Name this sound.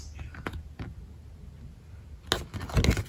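paper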